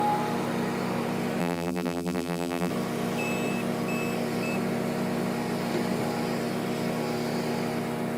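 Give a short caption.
Steady engine drone from a portable generator and a New Holland skid-steer loader working in a compost yard.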